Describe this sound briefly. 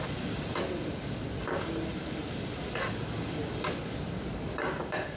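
A spoon scraping and knocking against a frying pan as egg and vegetables are stir-fried over a steady sizzle.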